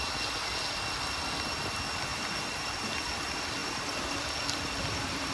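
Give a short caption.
Steady rain falling on forest trees and a wet road: an even, unbroken hiss, with a faint steady high tone running through it.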